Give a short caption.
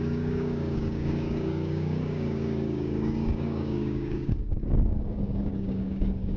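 Pickup truck engine revving hard and held at high revs while its tires spin through mud.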